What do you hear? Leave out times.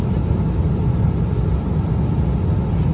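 Steady cabin noise of a Boeing 777 airliner in cruise flight, an even, low-pitched roar that doesn't change.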